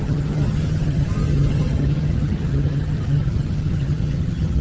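Steady rain ambience heard from under a bridge: an even low rumble with little high patter of drops.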